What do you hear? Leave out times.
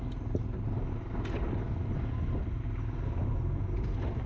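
A fishing boat's engine running steadily with a low drone, with a few light knocks.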